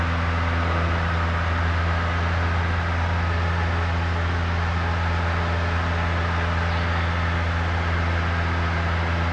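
Single-engine Cessna's piston engine and propeller at full power, heard inside the cabin as a loud, steady drone during takeoff and the initial climb.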